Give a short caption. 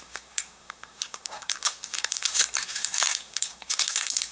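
Plastic wrappers of individual Bisco biscuit packets crinkling in the fingers as they are handled and opened. The crinkling comes in irregular bursts.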